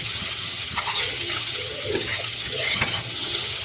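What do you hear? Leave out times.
Maggi noodles with egg frying in a metal kadai give a steady sizzle, while a metal spatula stirs and lifts them, scraping and clicking against the pan now and then.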